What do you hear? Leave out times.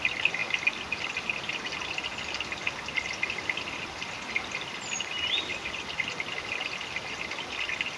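Shallow stream trickling and babbling over its bed, heard faintly as a steady crackling rush.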